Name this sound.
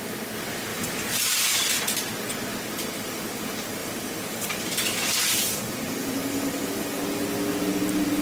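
mechanical hum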